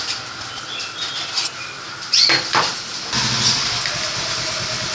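Two sharp plastic clacks, about a quarter second apart, a little past halfway in, as the engine-bay fuse box cover is handled. About a second later a steady rushing noise with a low hum sets in.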